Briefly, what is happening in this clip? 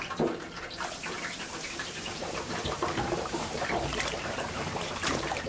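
Whole chickens deep-frying in hot oil.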